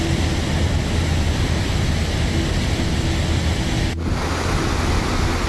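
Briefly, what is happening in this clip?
Steady rush of falling water from Dynjandi waterfall and its lower cascades, with wind buffeting the microphone.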